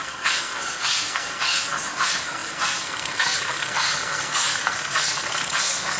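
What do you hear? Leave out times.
WAGR W-class 4-8-2 steam locomotive W945 working a passenger train.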